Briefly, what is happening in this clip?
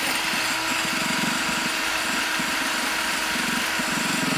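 Cordless drill spinning a small wire wheel brush against the metal pipe stubs of a car coolant fitting, scouring off calcium deposits.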